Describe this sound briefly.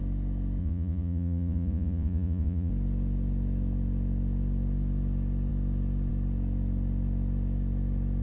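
Mazda 6 with a MagnaFlow cat-back exhaust cold-starting.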